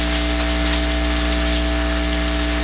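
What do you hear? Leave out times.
Steady electrical mains hum from the recording or sound system, a low drone with a few higher steady tones over faint hiss, with occasional faint small ticks.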